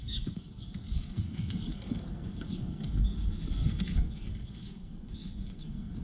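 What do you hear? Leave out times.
Eurasian tree sparrows and a brown-eared bulbul at a seed tray: several sharp, steeply falling calls among softer chirps, with wing flutters and the patter of pecking and landing. A steady low rumble sits underneath.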